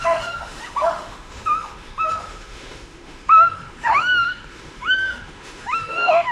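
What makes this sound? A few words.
dog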